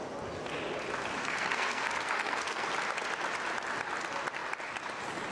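Audience applauding, the clapping swelling about half a second in, strongest in the middle and easing off near the end.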